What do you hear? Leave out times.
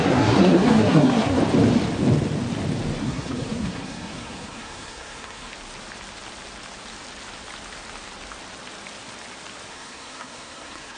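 Heavy rain pouring steadily, an even hiss of rain on foliage, grass and water.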